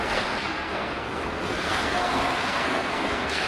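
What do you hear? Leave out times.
Ice hockey play: skates scraping the ice, stick clacks and the puck thudding against the boards, with sharp knocks throughout, echoing in the rink hall.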